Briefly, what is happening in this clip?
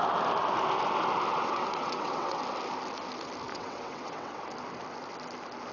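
Steady rushing noise of wheels rolling on asphalt, with wind on the microphone, while being pulled along behind a running dog.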